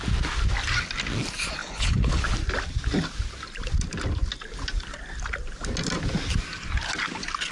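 Irregular low thumps and knocks with scattered light clicks: handling noise of an angler moving around on a small fishing boat.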